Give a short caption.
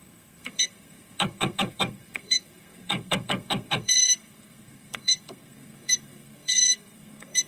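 Janome 500E embroidery machine's touchscreen beeping as its arrow and rotate keys are tapped: quick runs of short beeps and single beeps.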